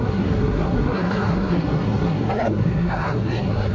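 A motorcycle engine idling steadily with a loud, even low rumble, with people talking over it.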